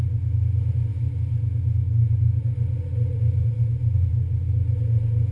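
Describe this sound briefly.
Steady low rumble of a Hudson River commuter ferry's diesel engines under way, unbroken and unchanging, with a few faint steady tones above it.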